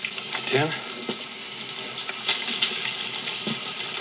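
A man calling out once, a short questioning call about a second in, over a faint background of scattered drips and ticks.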